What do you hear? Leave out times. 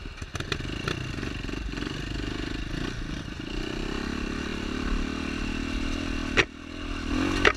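Dirt bike engine running under throttle on a rocky trail climb, with clatter from the bike over stones.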